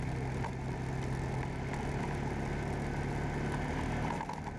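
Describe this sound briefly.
ATV engine running while riding along a gravel trail.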